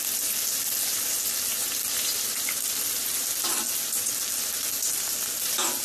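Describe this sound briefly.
Bacon sizzling steadily on a Blackstone 22-inch tabletop griddle.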